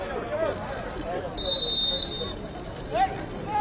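A referee's whistle blown once, a steady shrill blast lasting just under a second about one and a half seconds in, over scattered shouts of players on the pitch.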